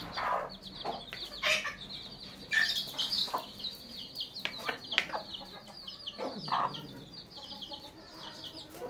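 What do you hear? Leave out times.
Chicks peeping nonstop in a high, rapid chatter, with a hen clucking in short notes.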